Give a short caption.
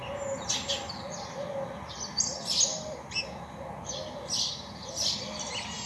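Small birds chirping, many short high calls overlapping throughout, over a steady low background hum.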